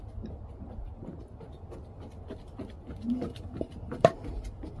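Soft pattering of a duck's webbed feet walking on a wooden deck, with a sharper tap just past four seconds.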